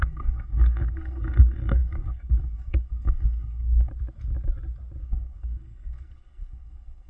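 Footsteps crunching and snapping through dry leaf litter, palm fronds and twigs, in quick irregular cracks. Under them is a steady low rumble of wind and movement on the body-worn action camera's microphone.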